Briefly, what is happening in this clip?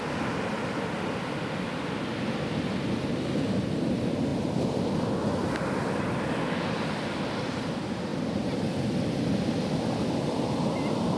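Sea surf washing up over sand at the water's edge.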